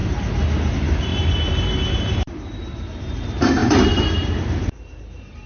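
A steady low rumble, then, about three and a half seconds in, a nonstick kadai set down on a gas stove's metal grate with a clank.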